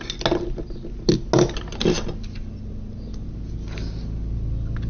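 A few light clicks and knocks of small hand tools and parts being picked up and handled on a workbench, the sharpest about one and a half seconds in, followed by fainter ticks.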